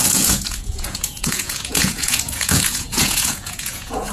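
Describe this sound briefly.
Plastic packaging crinkling and rustling as it is handled.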